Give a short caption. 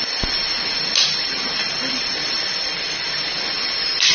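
Machete chopping a wooden stick.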